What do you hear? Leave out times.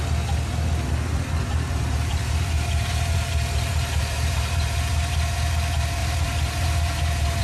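Chevy Silverado 4.8 L Vortec V8 idling steadily under an open hood, with no belt squeak. The owner hears a constant tick that follows the rpm and suspects a bad lifter, a valve-train fault that comes with a cylinder 2 misfire.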